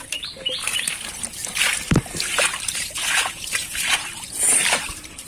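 Irregular splashing and sloshing in shallow, muddy water, with one sharp, loud knock about two seconds in.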